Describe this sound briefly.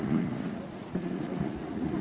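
Continuous noise of a moving dog sled on glacier snow: the runners sliding over the snow track, together with the team running ahead.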